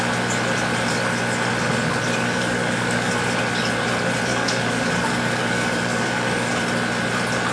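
Aquarium filter pump running steadily: a constant rush of moving water with a low hum and a faint high steady tone.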